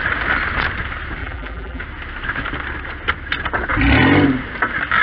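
Off-road four-wheel-drive vehicle crawling over a rutted dirt track, heard from inside the cab: the engine runs with knocks and rattles from the body. A short engine rev about three and a half seconds in is the loudest moment.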